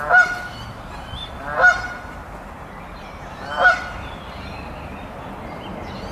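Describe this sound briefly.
Canada geese honking.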